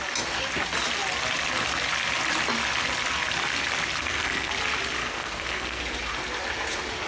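Chicken pieces frying in bubbling hot oil in a pan, a steady sizzle, with a few sharp metal clinks of a ladle against the wok near the start.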